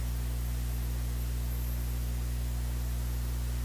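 Steady low electrical hum with its overtones and a faint hiss: mains hum and noise in the recording, with no other sound.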